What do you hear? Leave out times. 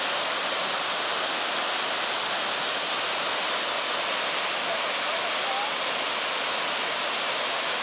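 Waterfall pouring down a rock face into a pool: a loud, steady rush of falling water that holds the same level throughout.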